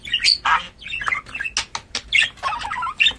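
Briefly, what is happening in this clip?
Budgerigar warbling: a long, rambling run of quick chirps, chattering notes and sharp clicks.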